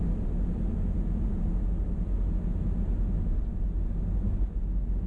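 Steady low rumble of a car driving along, engine and tyre noise, heard from inside the cabin.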